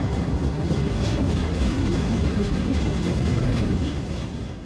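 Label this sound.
train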